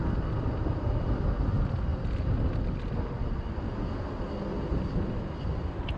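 Wind buffeting the microphone of a GoPro on a moving bicycle: a steady low rushing rumble that eases a little towards the end.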